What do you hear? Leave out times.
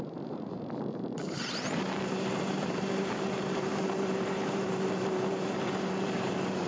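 Wind rushing over the RC glider's onboard phone microphone.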